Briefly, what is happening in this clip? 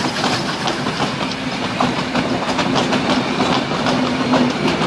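Victorian Railways K-class 2-8-0 steam locomotive passing under steam. Its exhaust beats grow louder as it approaches.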